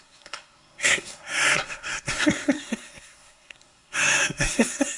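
A man laughing, mostly in breathy huffs with a few short bits of voice, in two bouts.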